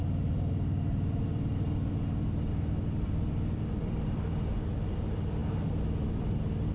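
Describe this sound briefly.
Harley-Davidson Fat Boy Lo V-twin engine running under way at cruising speed, with a steady, loud exhaust note.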